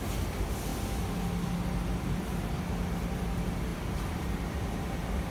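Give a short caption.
Siemens C651 metro train standing at an underground platform with its doors open: a steady low hum with a faint tone that shifts in pitch now and then.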